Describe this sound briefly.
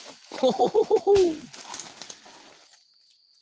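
Crickets keep up a steady high-pitched drone.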